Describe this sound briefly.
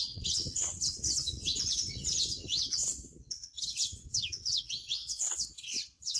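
Saffron finches chirping and singing in a continuous chorus of quick, high, trilling notes with hardly a pause.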